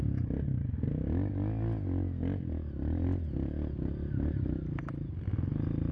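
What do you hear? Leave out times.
Enduro trail motorcycle engine running at low speed, its pitch rising and falling as the throttle opens and closes, with scattered knocks and rattles from the bike working over rough ground.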